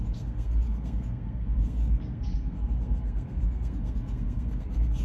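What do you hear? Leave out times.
A thin comb scratching along a flaky, dandruff-covered scalp in many quick, short strokes, lifting the flakes, with a steady low hum underneath.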